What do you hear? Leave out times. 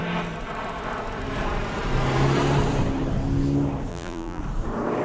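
Audi S3 Cabriolet's turbocharged 2.0-litre four-cylinder engine being driven hard on snow, its note rising and falling with the throttle and shifts.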